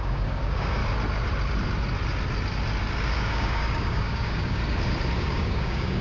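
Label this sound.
truck engine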